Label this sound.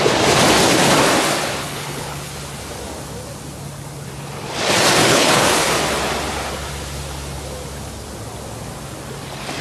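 sea waves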